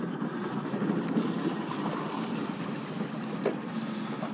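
Steady rushing noise of water and wind around a boat under way, with two sharp clicks, one about a second in and a louder one near the end.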